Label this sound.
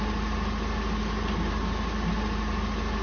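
machine hum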